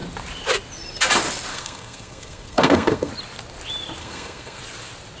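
A few knocks and rattles from handling a wooden, wire-mesh chicken coop, the loudest about three seconds in, with a couple of short high chirps.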